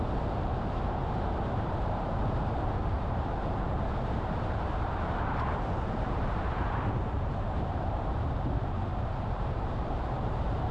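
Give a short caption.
A car being driven along a road: steady tyre and engine rumble.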